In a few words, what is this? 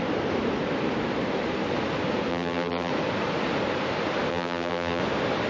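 ocean surf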